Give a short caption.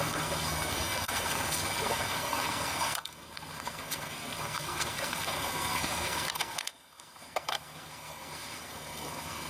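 Small creek waterfall trickling steadily.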